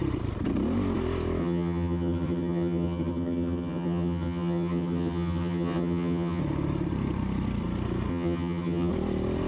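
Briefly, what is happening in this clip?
Dirt bike engine running under constant throttle changes while riding a technical single-track trail.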